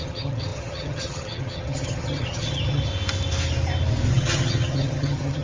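Scattered small clicks from handling parts and connectors, over a steady low electrical hum that swells about three to four seconds in, with a run of short high chirps.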